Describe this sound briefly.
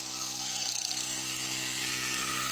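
Brush cutter engine running steadily at high throttle, driving a water-pump head attachment.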